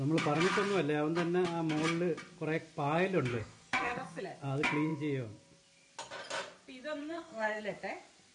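Onions frying and sizzling in oil and ghee in a tall copper biryani pot as a metal spatula stirs them, with sharp clinks against the pot. A voice, louder than the cooking, talks in stretches over it.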